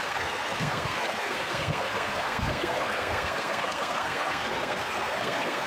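Shallow rocky stream running steadily over stones, an even rushing of water.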